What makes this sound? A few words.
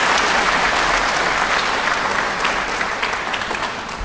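applause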